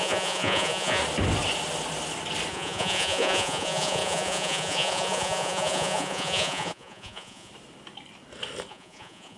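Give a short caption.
Tap water running into a kitchen sink, with a few knocks of dishes or a pot.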